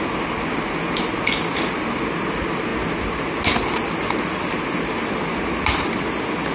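A few sharp clicks over steady background noise, the two loudest about three and a half and five and a half seconds in: a small red-handled tool tapping and working at the packing tape of a cardboard shipping box.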